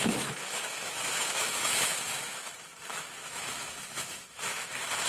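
Clear plastic shrink-wrap film crinkling and rustling as it is handled, the rustle swelling and fading unevenly.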